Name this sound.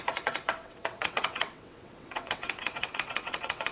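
computer keyboard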